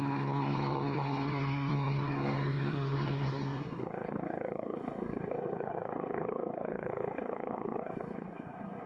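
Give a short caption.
Aircraft running steadily with a strong low hum and a constant engine tone.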